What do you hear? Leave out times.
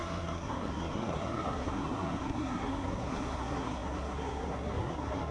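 Heavy wind rush over a motorcycle-mounted camera at track speed.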